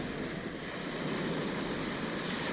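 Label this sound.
surf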